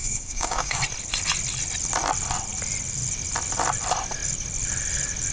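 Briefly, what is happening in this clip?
A pack of jackals howling faintly in the distance over a steady high drone of crickets, with scattered close clicks and knocks.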